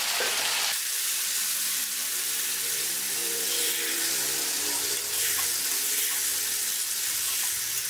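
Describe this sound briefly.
Onions and green chillies sizzling in oil in a metal kadai, stirred with a steel spatula that scrapes and clinks against the pan.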